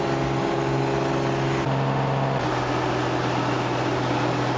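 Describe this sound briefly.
A light propeller aircraft's engine droning steadily, heard inside the cabin.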